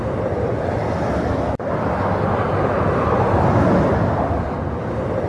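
Steady motorway traffic, the tyre and engine noise of cars passing below, swelling and fading as each vehicle goes by. The sound cuts out briefly about one and a half seconds in.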